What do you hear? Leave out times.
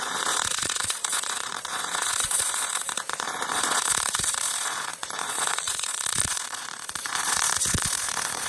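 MIG welder arc crackling in one continuous bead on steel chassis bracing.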